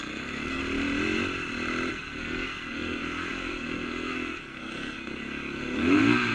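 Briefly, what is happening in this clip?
KTM 450cc four-stroke single-cylinder motocross bike riding across sand dunes, heard from the rider's helmet.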